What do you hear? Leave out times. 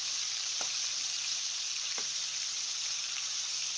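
Chicken pieces frying in hot oil in a pan, a steady sizzle while they brown.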